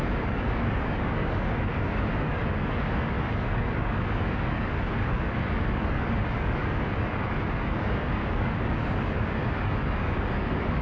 Mannesmannufer, Düsseldorf, Deutschland - Düsseldorf, KIT, exhibition hall, center
Inside the KIT exhibition hall in the center. The sound of the traffic underneath the long reverbing hall.
This recording is part of the intermedia sound art exhibition project - sonic states
soundmap nrw - sonic states, social ambiences, art places and topographic field recordings
Düsseldorf, Germany